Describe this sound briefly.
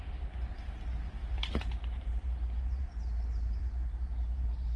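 Forest ambience: faint birds chirping over a steady low rumble.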